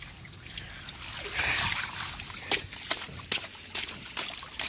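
Flip-flops splashing through shallow water on concrete: a swish of water about one and a half seconds in, then a quick run of splashing steps, about two or three a second.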